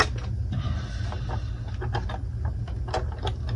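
Scattered light clicks and taps of plastic as a toy train locomotive and its coal tender are handled and fitted together on a table.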